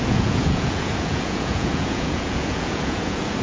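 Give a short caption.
Hurricane wind buffeting the microphone over heavy storm surf breaking on the beach. It is a steady rush of noise, deepest at the bottom, that swells in gusts a few times.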